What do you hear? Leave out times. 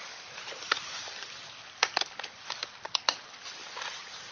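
Plastic food packaging being handled.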